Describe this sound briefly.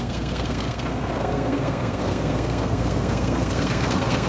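Automatic car wash heard from inside the car.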